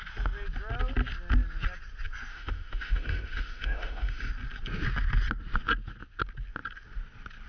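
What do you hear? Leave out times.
Cross-country skate skis and poles on groomed snow: repeated sharp clicks and scrapes of pole tips and ski edges, heard up close from a camera on the skier.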